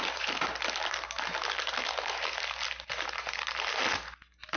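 Crinkling and tearing of white paper wrapping as a small package is unwrapped by hand. The dense crackle stops about four seconds in, with one more short rustle near the end.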